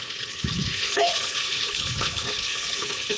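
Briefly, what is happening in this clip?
Chunks of beef rib sizzling as they fry in hot oil with onion and garlic in a pressure cooker.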